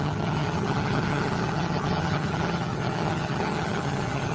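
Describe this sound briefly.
Indo Farm tractor's diesel engine running steadily under load while pulling a disc harrow through tilled soil.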